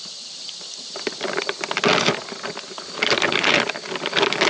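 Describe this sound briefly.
Clear plastic wrapping crinkling and rustling in irregular bursts as it is pulled off a roll of electric poultry netting.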